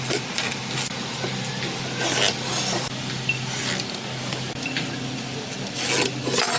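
Marking out a pine board with a steel ruler and a pen: a couple of light clicks, a rubbing scrape about two seconds in, and a louder scrape of the metal ruler and pen on the wood near the end.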